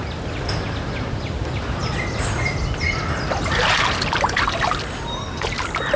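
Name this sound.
crow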